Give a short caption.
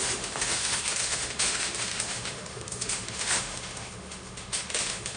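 Plastic packaging wrap being handled and crumpled, giving an irregular run of light crinkles and sharp crackling clicks.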